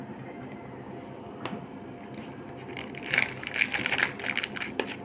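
A few light clicks, then about two seconds of crinkling and crackling of wrapping from about three seconds in, as a homemade chocolate bar is picked up off its butter paper.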